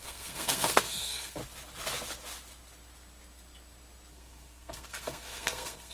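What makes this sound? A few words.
plastic wrap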